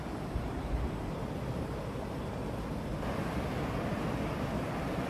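Steady rush of water, growing louder and brighter about three seconds in, with a couple of low thumps about a second in.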